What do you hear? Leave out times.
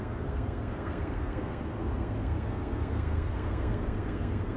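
Steady outdoor shipyard ambience: a low, fluctuating rumble under a noisy hiss, like distant machinery and traffic, with a few faint ticks.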